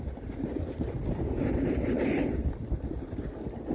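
Wind buffeting the microphone over a low, rough rumble of moving fast across packed snow, a little louder about two seconds in.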